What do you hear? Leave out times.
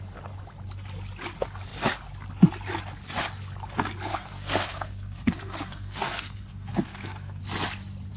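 Irregular sloshing and squelching of feet and hands moving through shallow muddy water, many short splashes one after another.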